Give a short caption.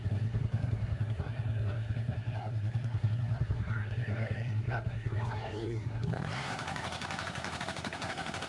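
Suzuki sport motorcycle idling steadily.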